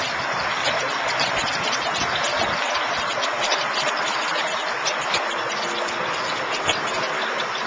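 Small wall-mounted fountain trickling water into its shell-shaped basin: a steady splashing patter with many small ticks of falling drops.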